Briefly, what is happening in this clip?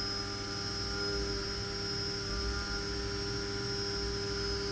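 CNC vertical machining center milling a V8 engine adapter plate, with the spindle and cutter running steadily under coolant spray.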